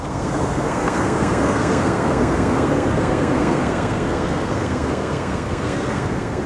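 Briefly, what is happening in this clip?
Ocean surf.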